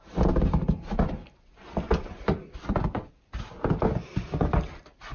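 Footsteps on a snow-dusted wooden deck: three bouts of knocks and thuds with short pauses between.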